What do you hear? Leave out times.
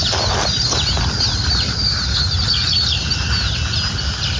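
Small birds chirping in many quick, overlapping calls over a steady low rumble.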